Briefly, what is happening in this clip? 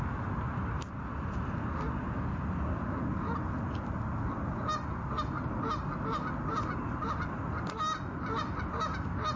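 A flock of geese honking.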